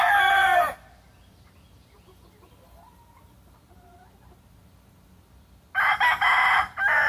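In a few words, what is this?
rooster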